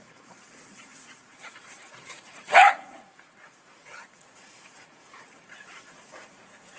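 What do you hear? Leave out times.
Two dogs play-fighting.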